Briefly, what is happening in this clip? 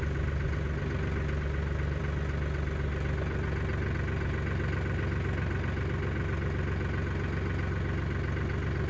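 Front-loader tractor engine running at raised revs.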